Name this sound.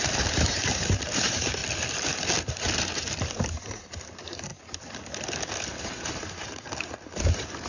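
packing paper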